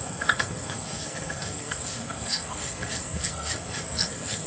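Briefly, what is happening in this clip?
Steady high-pitched drone of insects.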